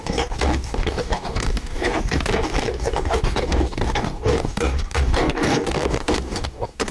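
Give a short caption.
Electric countertop blender running loudly, a rough grinding with rapid clattering, starting abruptly.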